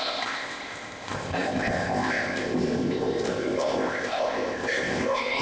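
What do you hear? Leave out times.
Basketball game sound in a gymnasium: overlapping, unintelligible shouts and chatter from players and onlookers echoing in the hall, with the ball bouncing on the hardwood floor.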